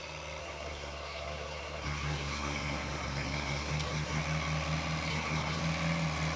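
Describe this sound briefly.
Fiatagri 70-90 tractor's diesel engine running steadily under load while pulling a plough.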